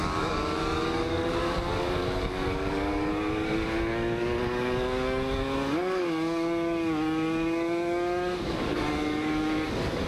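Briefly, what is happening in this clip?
Motorcycle engine, a Kawasaki Ninja 150 two-stroke single, running at road speed under a heavy rumble of wind on the microphone.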